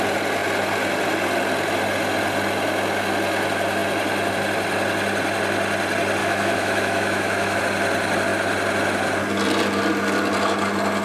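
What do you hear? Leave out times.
Drill press running steadily as a Famag Forstner bit with carbide inserts bores into hardwood.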